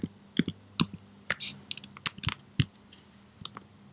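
Computer keyboard and mouse clicks: about a dozen quick, irregular clicks over the first three seconds.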